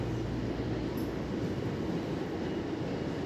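Electric train running at speed, heard from on board: a steady rumble of wheels on the rails, with a low hum that fades about half a second in.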